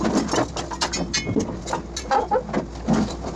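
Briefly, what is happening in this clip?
Irregular knocks and clatters of wall formwork being stripped: metal clamps and plywood panels being knocked loose and handled against scaffolding, over a steady machine hum.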